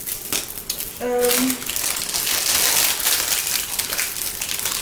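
Crinkling and rustling of plastic packaging handled by hand, a dense run of irregular crackles that picks up about two seconds in.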